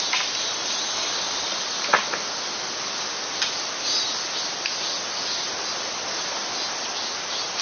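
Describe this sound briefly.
Steady high-pitched chorus of insects.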